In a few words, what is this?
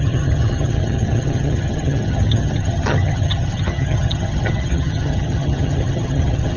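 car engine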